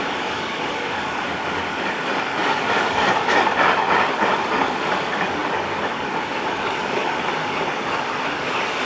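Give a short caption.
Freightliner Heavy Haul HHA bogie coal hopper wagons rolling past, wheels clickety-clacking over the rail joints.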